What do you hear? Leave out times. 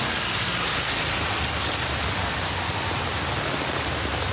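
Steady rain falling on a wet paved alley, with the low hum of motor scooters passing.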